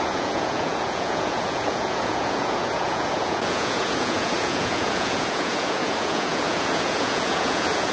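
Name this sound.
running water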